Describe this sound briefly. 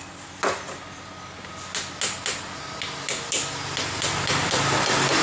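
Sharp metal clicks and clinks of a hand wrench working the bolts as the gear-position switch is refitted on a Honda motorcycle engine, coming irregularly in runs.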